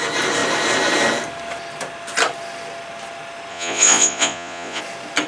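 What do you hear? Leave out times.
Hand work at a metal lathe with the spindle stopped.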